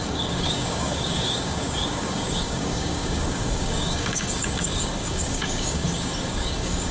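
Outdoor ambience: a steady high-pitched insect drone with short bird chirps over it, and a quick run of higher bird notes about halfway through.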